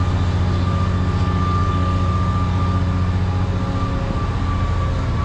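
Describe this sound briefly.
Diesel locomotive engine running steadily.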